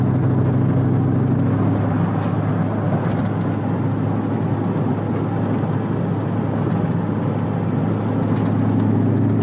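Chevrolet Silverado pickup's exhaust through hollowed-out glass pack mufflers, heard from inside the cab while driving. A steady low drone drops back about two seconds in, leaving mostly road noise, and builds again near the end.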